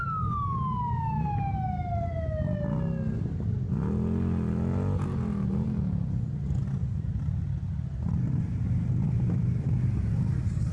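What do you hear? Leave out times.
Harley-Davidson touring motorcycles rumbling past while a siren wails.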